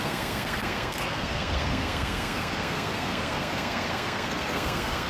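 Steady, even outdoor rushing noise with no distinct events, and a faint brief chirp about one and a half seconds in.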